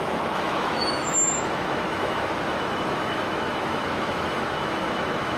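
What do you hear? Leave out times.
Restored PCC streetcar running along its track, heard from inside the car near the operator: a steady rumble from the wheels and running gear.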